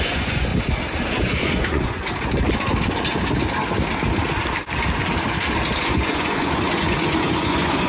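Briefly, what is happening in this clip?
Outdoor street ambience heard from a moving bicycle: people talking and a motor vehicle engine running, with a continuous low rumble that swells and fades.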